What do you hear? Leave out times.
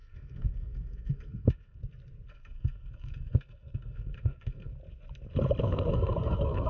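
Muffled low rumble of water with scattered knocks and clicks, heard through a microphone under the water's surface.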